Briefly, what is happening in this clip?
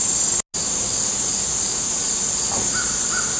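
Steady high-pitched insect chorus with a pulsing undertone, typical of late-summer crickets and katydids.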